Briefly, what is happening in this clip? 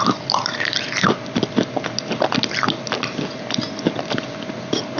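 Close-miked biting and chewing of a hard grey block.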